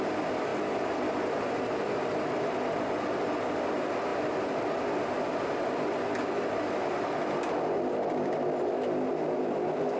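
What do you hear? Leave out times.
Bombardier Dash 8-300's twin Pratt & Whitney Canada PW123 turboprops and propellers running at takeoff power during the takeoff roll, heard from inside the cabin beside the propeller as a loud, steady drone with a whine.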